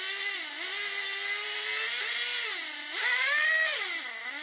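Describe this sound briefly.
Traxxas Jato 3.3's small two-stroke nitro engine, running on 40% nitromethane fuel, revving in repeated throttle blips while the truck is held in place.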